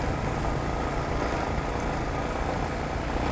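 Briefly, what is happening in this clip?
Yamaha motor scooter running steadily while being ridden, its engine sound mixed with wind and road noise on the rider's camera microphone.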